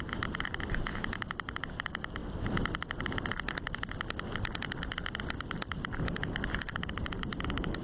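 Mountain bike rolling fast over a leaf-covered forest trail: rapid rattling clicks as the bike and camera jolt over the bumps, over a steady rushing of wind and tyres on dry leaves.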